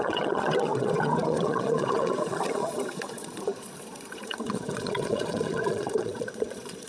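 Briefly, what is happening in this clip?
Scuba diver breathing underwater: bubbling bursts from the regulator's exhaust, one per exhalation.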